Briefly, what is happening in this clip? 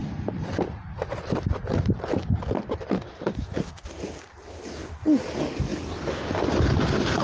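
Footsteps of boots walking over patchy snow and frozen dead grass, a quick, uneven run of steps.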